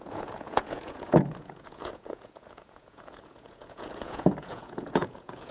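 Clear plastic zip-top parts bag crinkling and rustling as it is handled and pulled open, with a few sharp clicks along the way.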